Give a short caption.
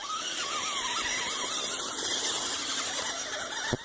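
Electric motors and gearboxes of an RC Clodbuster monster truck whining as it drives through mud, the sound rising and falling with the throttle.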